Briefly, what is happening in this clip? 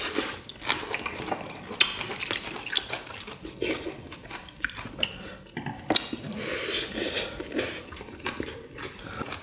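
Eating at the table: spoons and chopsticks clicking against bowls.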